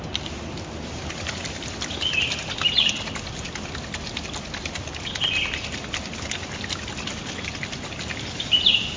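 Small birds chirping in three short bursts, about half a second in from the start, mid-way and near the end, over a light patter of scattered clicks.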